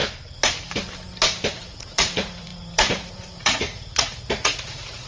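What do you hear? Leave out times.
Bamboo being chopped with a blade.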